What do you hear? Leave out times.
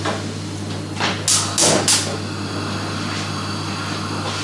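Kitchen handling sounds: a few light clicks.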